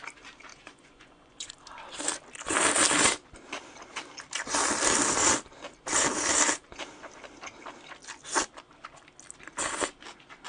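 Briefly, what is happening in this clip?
Close-miked eating of cold buckwheat noodles in broth and dumplings.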